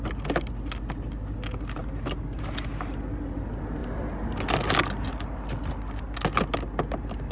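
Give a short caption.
Cordless drill driving screws into a plastic instrument-cluster housing in several short bursts, with clicks and knocks as the housing and screws are handled.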